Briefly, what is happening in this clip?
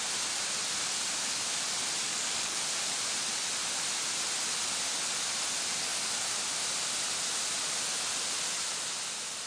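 Mountain waterfall pouring over rock into a plunge pool.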